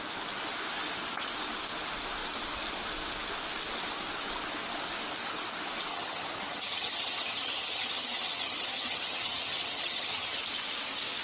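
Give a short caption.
Chicken pieces frying in oil in a pan.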